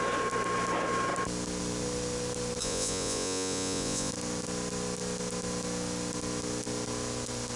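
Steady buzzing hum and static from a damaged VHS tape playing back. It cuts in abruptly about a second in as the recording breaks up, with a few faint clicks over it.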